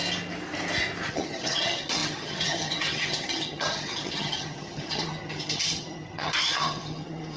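Chana dal poured and spooned from a bowl into a steel mixer-grinder jar: a steady rattling patter of grains landing in the steel jar, with a few sharper knocks near the end.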